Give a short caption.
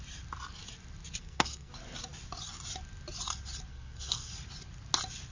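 Hand tools scraping and rubbing against wet cement in a metal mould while a cement masala kundi is shaped by hand.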